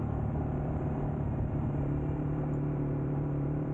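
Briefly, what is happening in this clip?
A quad bike engine running steadily while riding.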